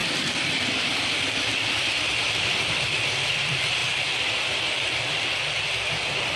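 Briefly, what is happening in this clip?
OO gauge model train, a steam locomotive with its coaches, running along the track close by.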